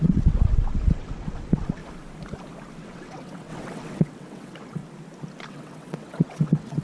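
Small waves lapping at a lakeshore under light wind, with gusts on the microphone and a few soft knocks from handling.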